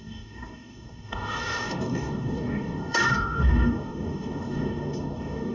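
A utensil clinks once against a dish about two and a half seconds in, with a short ringing tone, followed by a dull low thud, over faint room noise.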